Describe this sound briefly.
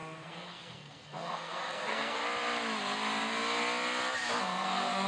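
Historic rally cars running flat out past the spectators, one after another, their engines revving hard through the gears. The pitch climbs and falls back sharply at each gear change, again and again.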